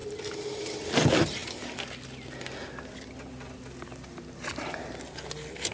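Knocks and scuffling as a flathead catfish is handled in a landing net on the deck of a boat, with the loudest knock about a second in and smaller ones near the end, over a faint steady hum.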